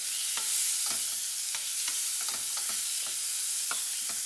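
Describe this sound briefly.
Chopped tomatoes, onion and bell pepper sizzling in hot oil in a stainless steel frying pan, stirred with a spatula that scrapes and taps the pan at irregular moments.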